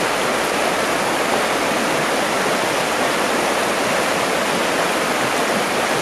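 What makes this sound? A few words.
river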